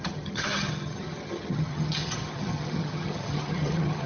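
Handling noise from a handheld phone camera: a few sharp clicks and bumps, the loudest about half a second in, over a low, uneven background murmur in a small room.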